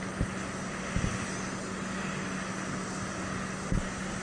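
Gravity-feed paint spray gun hissing steadily as it sprays paint onto a car bumper, over a steady low hum, with a few light knocks, the sharpest near the end.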